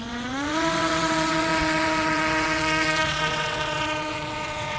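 Electric motor and rear pusher propeller of a foam flying-wing RC plane spooling up to full throttle, its pitch rising over the first second, then holding a steady whine through the hand launch.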